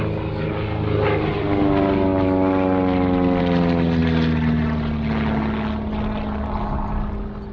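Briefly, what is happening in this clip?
TB-30 Epsilon's single six-cylinder Lycoming piston engine and propeller flying past.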